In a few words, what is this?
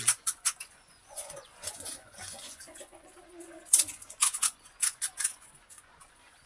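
food crunching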